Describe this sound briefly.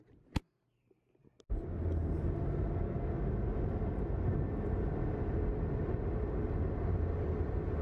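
A few handling noises and two sharp clicks.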